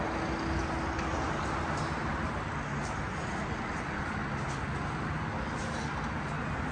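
Steady rumbling noise of road traffic.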